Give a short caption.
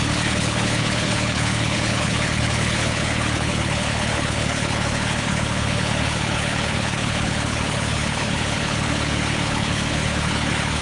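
Compact utility tractor's engine running steadily while it drives a front-mounted hydraulic verge trimmer, whose rotating disc cuts along a grass edge.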